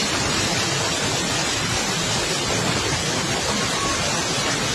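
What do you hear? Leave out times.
Steady rushing noise of a fast-flowing muddy flood torrent.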